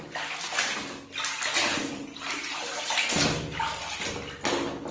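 Water sloshing and splashing in a tub of soapy water as a plastic toy rifle is swished and scrubbed by hand, in repeated surges.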